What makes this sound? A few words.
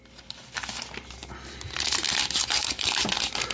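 card pack wrapper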